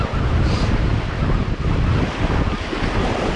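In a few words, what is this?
ocean waves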